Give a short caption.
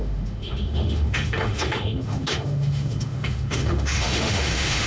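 Metal clinks and knocks as a motorcycle alloy wheel is handled and set into a lathe chuck.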